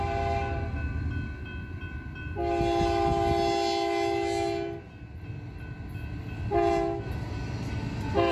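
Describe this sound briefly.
Locomotive air horn on a rebuilt Union Pacific C44ACM, a chord of several notes, sounding four blasts, long, long, short, long: the grade-crossing signal. Under and after it.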